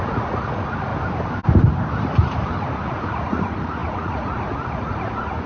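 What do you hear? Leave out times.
Fireworks booming in the distance over a steady wash of traffic noise: several low thumps.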